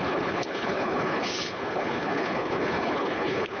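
Car air-conditioning blower running steadily inside the cabin, a loud, even rush of air, with a brief higher hiss about one and a half seconds in.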